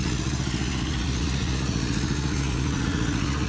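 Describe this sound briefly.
Tractor engine running steadily.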